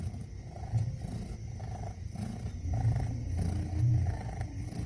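A Persian mother cat purring while nursing her newborn kittens: a low, steady purr that swells and fades in regular breathing cycles.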